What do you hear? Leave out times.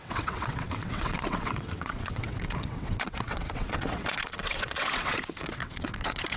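Hands handling chocolate biscuits and a stainless steel cup.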